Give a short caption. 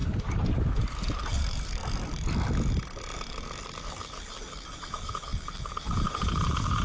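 Wind buffeting the microphone in uneven gusts over a low rumble.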